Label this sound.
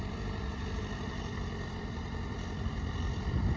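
construction machinery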